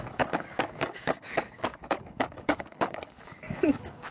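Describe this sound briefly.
Hands tapping and knocking on a cardboard box.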